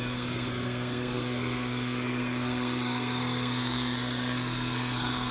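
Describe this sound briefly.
A steady low mechanical hum, like a small engine or motor running, over a continuous rush of wind and tyre noise from a bicycle rolling along a dirt track.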